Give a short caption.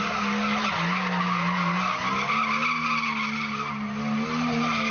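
Nissan Skyline R32 GTS-t's turbocharged straight-six revving hard, its pitch rising and falling again and again as the rear tyres spin through a burnout. Under it runs a continuous screech of tyre rubber.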